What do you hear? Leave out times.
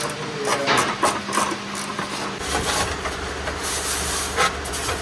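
Rubbing, rustling and scattered light clicks and knocks of hand work on the tractor's wiring and fittings.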